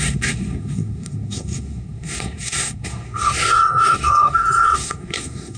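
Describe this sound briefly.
Bristle paintbrush scrubbing paint into rough textured foam in short, irregular scratchy strokes.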